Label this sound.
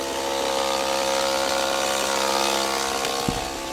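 chainsaw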